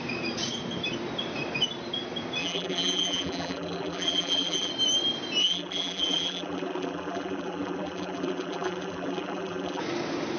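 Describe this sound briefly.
NJ Transit commuter train coming to a stand at the platform.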